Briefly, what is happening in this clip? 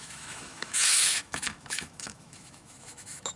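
An old cartridge oil filter and its metal housing cap being handled on cardboard.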